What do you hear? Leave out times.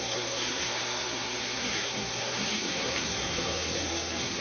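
Corded electric dog grooming clippers with a #4 blade running steadily as they clip through a Labradoodle's curly coat, a constant motor hum.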